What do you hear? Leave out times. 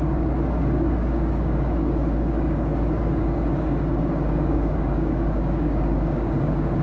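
Steady cabin noise of an airliner descending on its arrival: jet engine and airflow rumble heard from inside the passenger cabin.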